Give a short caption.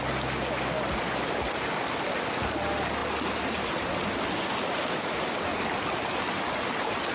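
Shallow rocky river rapids rushing over stones: a steady, loud rush of white water.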